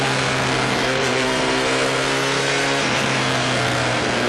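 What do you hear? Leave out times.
Sport motorcycle engine heard from on board at track speed, with constant wind rush. The revs climb and fall several times, dropping into corners and rising out of them down the straights, and the engine holds steady in between.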